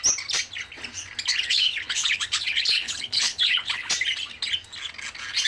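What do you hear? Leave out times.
Budgerigars chattering: quick high chirps and warbles mixed with short harsh squawks, in busy runs with brief lulls.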